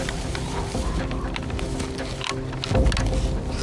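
Handling noises: a few sharp clicks and rustles as a scoped hunting rifle is handled and someone moves in dry grass, the loudest click about two and a half seconds in and a low thump just after.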